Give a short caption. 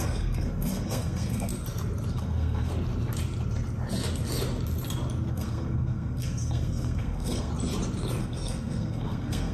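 Close-up eating sounds of a man eating fish curry and rice by hand: chewing, lip-smacking and wet squishing of fingers in rice and gravy.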